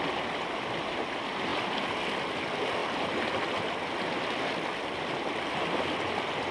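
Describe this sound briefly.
Fast mountain river rushing over rocks close to the microphone: a steady, even whitewater noise.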